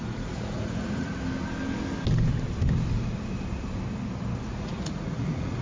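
A door knocking against its frame as a cat paws and pushes at its edge: one sharp bang about one and a half seconds in, a smaller knock half a second later, and a light click near the end, over a steady low hum.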